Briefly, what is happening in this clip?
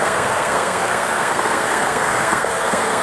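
Shallow river rapids rushing steadily over a low ledge of rocks, close white water making an even, unbroken rush.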